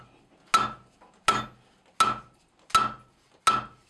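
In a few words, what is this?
anvil hammering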